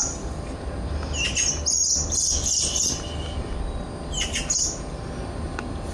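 Small bird chirping in short, high calls: a single chirp at the start, a quick run of chirps about one and a half seconds in, and another pair around four and a half seconds in.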